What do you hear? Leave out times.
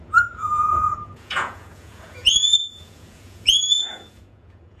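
African grey parrot whistling. A short held whistle comes first.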